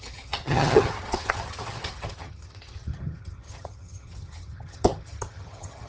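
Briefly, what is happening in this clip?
Hands crushing and crumbling balls of reformed gym chalk into loose chalk powder: an irregular run of soft, gritty crunches.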